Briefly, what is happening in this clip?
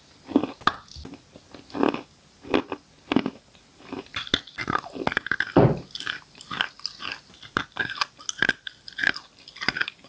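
Close-miked biting and crunching chewing of chalk coated in wet gray paste.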